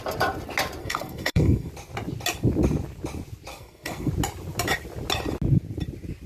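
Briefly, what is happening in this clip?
A metal spoon mixing seasoned minced pork in a bowl, clinking and scraping against the bowl in quick irregular clicks.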